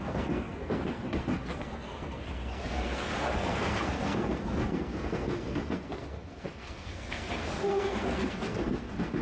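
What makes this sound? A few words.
train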